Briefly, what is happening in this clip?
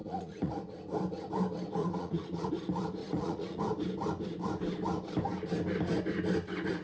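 Jeweler's saw cutting through a cast gold sprue held on a wooden bench pin.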